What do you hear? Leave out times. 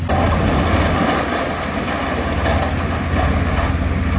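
Heavy diesel engine of earthmoving machinery running steadily at a low pitch.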